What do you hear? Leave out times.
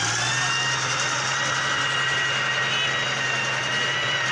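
An engine idling steadily, with a high whine over its low hum.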